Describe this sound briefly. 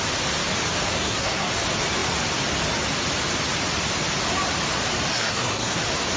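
Waterfall's steady rushing of falling water, a dense even hiss with no change in level.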